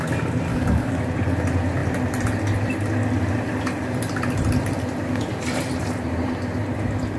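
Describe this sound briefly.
Water being poured into a pressure cooker of cut potatoes and cauliflower, a steady running-water sound.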